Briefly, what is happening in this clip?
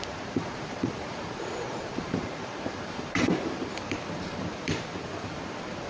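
Scattered short, sharp clicks and light taps, about eight in all.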